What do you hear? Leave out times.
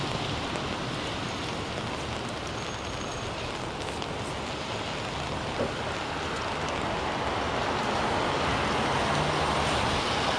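Rain falling on an umbrella overhead, with traffic passing on the wet street.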